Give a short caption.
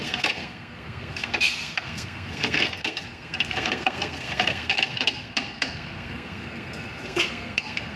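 Wooden spatula stirring seafood in a stainless steel stockpot, with irregular knocks, clinks and scrapes against the pot's side. A steady background noise runs underneath.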